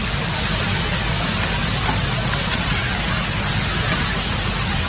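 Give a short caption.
Steady outdoor background noise: a low rumble under an even hiss.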